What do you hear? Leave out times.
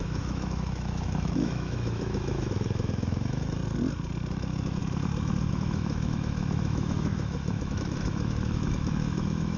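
KTM 300 two-stroke dirt bike engine running under way, revving up and easing off again and again through the throttle and gears. Occasional knocks and rattles come from riding over bumps.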